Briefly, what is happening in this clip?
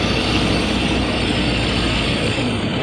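Heavy diesel engines of a Caterpillar 950E wheel loader and a dump truck running steadily with a low rumble.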